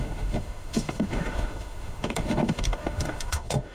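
Channel-lock pliers working a spring hose clamp onto a coolant reservoir hose: a run of irregular sharp clicks and light knocks of tool, clamp and plastic tank.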